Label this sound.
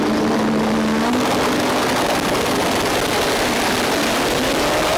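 drag race car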